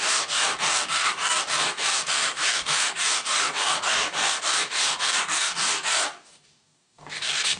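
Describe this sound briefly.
A wooden piece sanded by hand, rubbed back and forth on a sheet of sandpaper laid flat on the bench. A few slow separate strokes come first.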